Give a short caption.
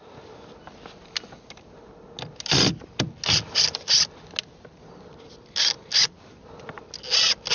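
Makita 18 V cordless drill boring into the timber of a log wall in short trigger bursts, grouped in clusters, with pauses between. The holes are drilled into the cracks and log joints so that they can be plugged with sealant.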